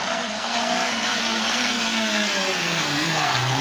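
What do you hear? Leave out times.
First-generation Renault Clio rally car's four-cylinder engine, loud at close range through a tight hairpin.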